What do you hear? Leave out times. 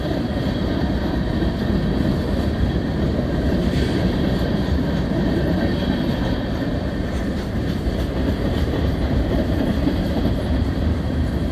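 Norfolk Southern freight locomotive's air horn finishing the grade-crossing signal.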